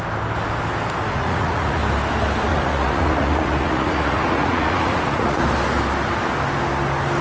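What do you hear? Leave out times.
Steady road traffic noise.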